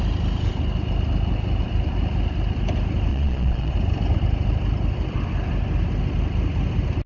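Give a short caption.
Low rumble of a pickup truck driving, heard from inside the cab.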